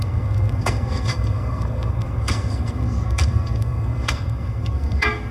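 A shovel hammering a wooden marker into the ground: a series of sharp knocks about once a second over a steady low rumble.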